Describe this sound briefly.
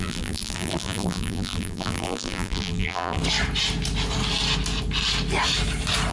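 A Pomeranian and a Maltipoo nosing and nibbling at whole eggs on a wooden floor: scattered sniffs, small bites and light taps and scrapes of eggshell against the floor.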